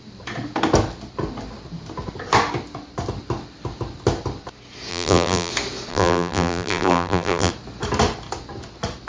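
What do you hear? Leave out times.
Plastic quadcopter drone (Promark GPS Shadow) being handled and turned over on a wooden table.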